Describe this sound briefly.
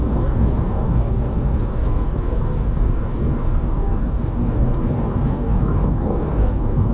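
A car driving along a city road: steady tyre and engine rumble with a faint steady high tone, and no change in level throughout.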